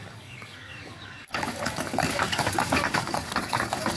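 Pony pulling a buggy on a brick path: hooves clip-clopping and the carriage rattling, a quick run of knocks several times a second. It starts suddenly about one and a half seconds in, after quieter outdoor background.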